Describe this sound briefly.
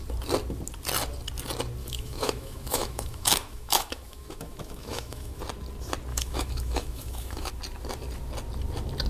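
Close-miked chewing of crispy hawawshi, bread baked around spiced minced meat, with many sharp crackles of crisp crust.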